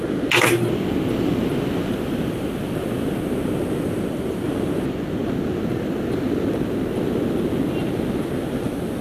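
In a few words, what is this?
click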